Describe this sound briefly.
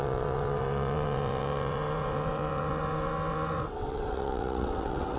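250cc dirt bike engine on a Motovox mini bike under way.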